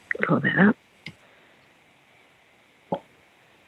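Mostly near silence on a video call: a brief spoken word just after the start, then two short clicks, a faint one about a second in and a louder one near the end.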